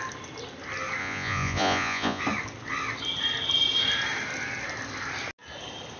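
Chicken curry simmering and bubbling in a pot, with a sharp knock about one and a half seconds in and a couple of lighter knocks just after. Faint voices are in the background, and the sound drops out for a moment near the end.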